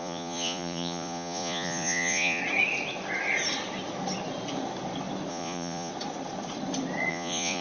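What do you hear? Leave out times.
A tit bathing in a small table fountain: scattered short, high chirps and brief splashy flutters over the fountain's steady trickle.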